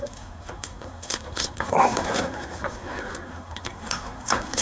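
A boning knife cutting through pork and scraping along the rib bones as the belly meat is separated from the spare ribs: quiet, irregular clicks and scrapes, with a longer scrape about two seconds in.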